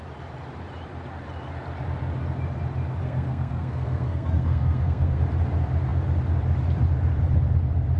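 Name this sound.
ship engine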